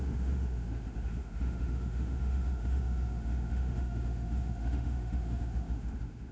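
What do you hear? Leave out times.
Late-1960s Chevrolet pickup engine idling steadily with the hood open.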